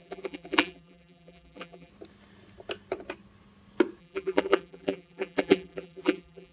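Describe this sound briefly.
Irregular clicks, taps and knocks from hands fitting a hoverboard's shell cover onto its frame and working its screws with a screwdriver.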